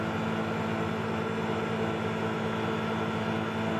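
Tormach PCNC 1100 CNC mill face milling 6061 aluminum dry: the spindle and face mill run steadily in a light finishing cut, a constant hum of several steady pitches over a hiss.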